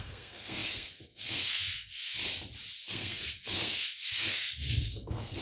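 Long-handled stiff scrub brush scrubbing the grout lines of a ceramic tile floor. It works in repeated back-and-forth strokes, about eight rasping strokes at roughly one and a half a second.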